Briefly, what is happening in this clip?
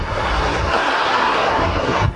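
Passenger train of silver 'Silberling' coaches passing close by at speed, with a steady loud rumble of wheels on rail and some clatter over rail joints.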